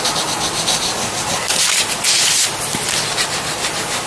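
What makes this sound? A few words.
rubbing on paper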